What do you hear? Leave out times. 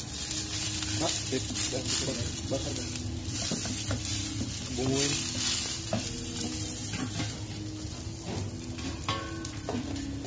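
Spaghetti frying in a wok with a steady sizzle, while a wooden spatula stirs and scrapes it against the pan in short clicks and knocks.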